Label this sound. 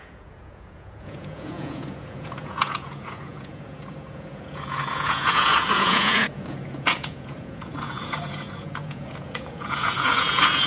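marbles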